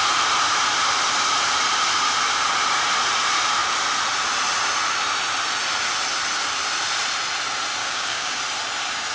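Natural gas venting from two blowdown stacks during an emergency shutdown (ESD) of a reciprocating compressor station: a loud, steady rushing hiss that slowly grows quieter as the pipeline depressurises.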